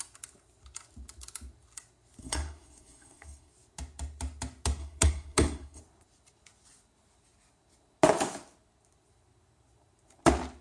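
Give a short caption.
Irregular clicks and taps of hands fiddling with a small plastic LiPo battery charger and its battery leads, coming in quick clusters.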